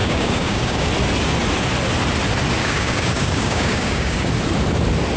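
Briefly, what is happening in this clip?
Surf washing onto a sandy beach, a steady noise of breaking waves, with some wind on the microphone.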